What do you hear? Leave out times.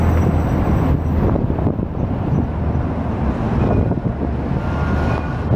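Alstom Citadis light-rail trams running along street track and passing close by, with rolling wheel-on-rail noise and street sounds around them.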